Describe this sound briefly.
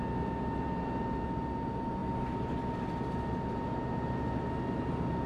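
A 1994 TMC RTS transit bus cruising steadily, heard from inside the cabin: its Detroit Diesel Series 50 diesel engine and Allison VR-731 transmission run with a low rumble, under a steady high-pitched whine that holds one pitch throughout.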